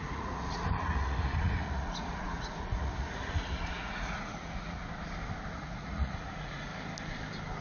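A steady engine drone with a low, even hum, heard over a hiss of outdoor noise.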